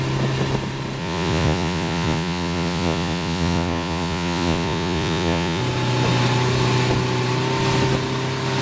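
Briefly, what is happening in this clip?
Motorboat engine running steadily at speed while towing a tube, with wind buffeting the microphone and the rush of the churning wake.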